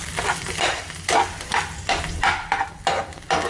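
Slotted metal spatula mashing boiled potatoes and peas in a nonstick pan, clacking against the pan about two to three times a second, with butter sizzling faintly underneath.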